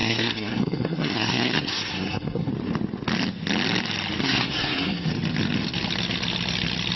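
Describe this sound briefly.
Hot rod engine revved hard again and again, rising and falling in several surges with brief lifts off the throttle, while its exhaust spits flames that set a shrub alight behind the car.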